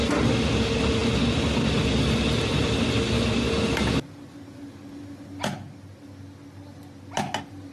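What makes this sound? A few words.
drum furnace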